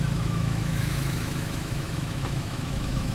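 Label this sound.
car engine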